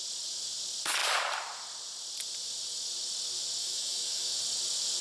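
Two handgun shots about four seconds apart, each a sharp crack that rings off in echo across the open field. A steady high drone of insects runs underneath.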